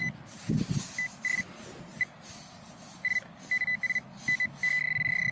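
Metal-detecting pinpointer beeping a single high tone, first in scattered short beeps and then faster, merging into one steady tone near the end as it closes in on a buried coin. There is a soft low thump about a second in.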